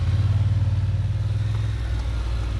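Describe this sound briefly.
Polaris quad ATV engine running under way off-road, its pitch rising and falling again and again as the throttle is opened and eased over the rough ground.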